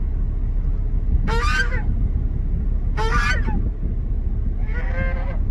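Geese honking: three loud, harsh honks spaced under two seconds apart, then a softer, lower call near the end, over a steady low rumble.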